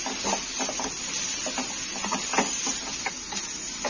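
A spatula stirring and scraping a mawa (khoya) and sugar gujiya filling around a non-stick frying pan, in irregular short strokes over a steady faint hiss. The filling is being roasted dry, to the point where it starts to leave the pan.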